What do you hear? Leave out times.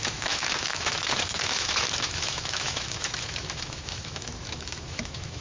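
Crinkling, crackling rustles.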